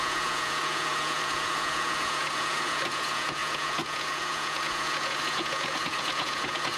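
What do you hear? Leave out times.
Steady mechanical hum and whine of a running RC scale screening plant and its conveyors, with the RC excavator working.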